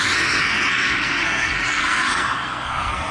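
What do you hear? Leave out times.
Model jet turbine of a radio-controlled T-45 flying overhead, a steady whine mixed with rushing air noise.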